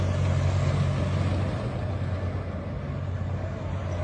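Tracked armoured vehicle's engine running with a steady low hum under a broad rushing noise as the vehicle turns on asphalt.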